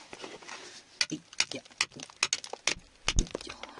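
A flat-tipped metal tool striking and scraping against wet, gravelly rock in a string of sharp, irregular clicks. They begin about half a second in, and the loudest strike comes near the end.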